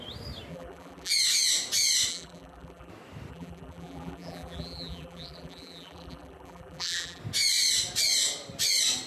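African grey parrot whistling and screeching. There are short rising-and-falling whistles near the start and again around the middle, two loud harsh screeches about one and a half seconds in, and a quick run of five loud screeches near the end.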